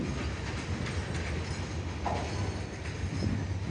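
Freight train of open box wagons rolling past, wheels clattering over the rail joints with a steady low rumble. A brief higher squeal comes a little past two seconds in.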